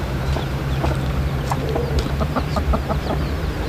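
Chickens clucking, with a quick run of clucks around the middle, and short high bird chirps scattered throughout, over a low steady hum.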